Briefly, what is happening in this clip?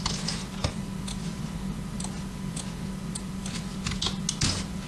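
Computer keyboard typing and mouse clicks in short scattered clusters, over a faint steady hum.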